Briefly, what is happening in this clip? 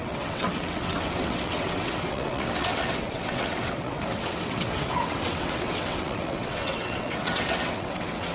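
Freight train hopper wagons rolling past: a steady running noise of wheels on rail, with a few brief high wheel squeals.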